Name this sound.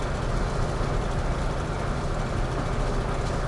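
train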